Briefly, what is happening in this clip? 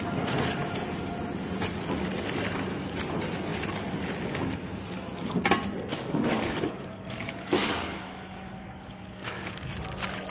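Horizontal flow wrapper (pillow-pack machine) running, a steady mechanical hum under irregular clicks and the crinkle of film-wrapped packs being handled.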